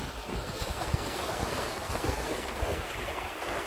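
Small sea waves washing and lapping against shoreline rocks, a steady wash, with some wind rumbling on the microphone.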